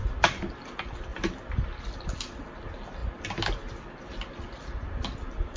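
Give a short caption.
Fork and spoon tossing rice noodles and raw vegetables in curry broth in a glass bowl: wet squishing and stirring, with a few sharp clinks of the utensils against the glass.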